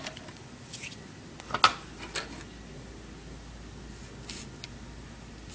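Light clicks and taps of hands handling solder wire and a soldering iron on a tabletop, with one sharper tap about two seconds in.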